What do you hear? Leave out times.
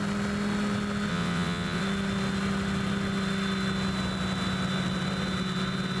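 SK450 Dead Cat quadcopter's motors and propellers running with a loud, steady hum, picked up by the onboard camera.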